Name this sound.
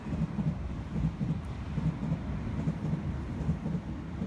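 vehicle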